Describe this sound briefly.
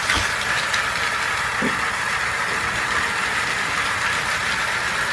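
Battery-powered TrackMaster toy engines running on plastic track: a steady motor whirr.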